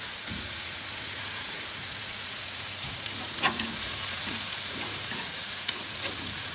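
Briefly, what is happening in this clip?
Beef entrecote steaks sizzling steadily on a charcoal grill's grate, with a few light metallic clicks of tongs as the steaks are turned over.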